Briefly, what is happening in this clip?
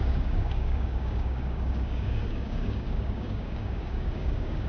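Steady low rumble of wind and road noise from a bicycle ride along city streets, mixed with passing car traffic.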